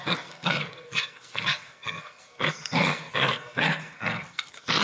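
Puppy growling angrily in short, rapid bursts, about two or three a second.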